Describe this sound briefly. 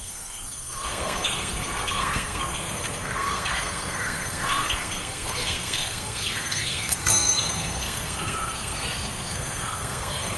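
Outdoor ambience of a coconut grove.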